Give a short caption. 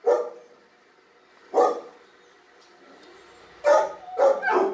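Dogs barking over and over, single barks and quick runs of several.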